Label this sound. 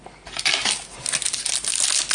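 pack wrapper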